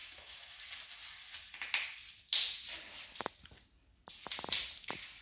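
Bubble wrap and plastic packaging rustling and crinkling in irregular bursts as it is handled, with a few light clicks.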